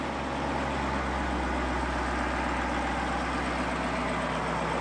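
Caterpillar 3208 V8 marine diesel engine idling steadily, just started from the helm.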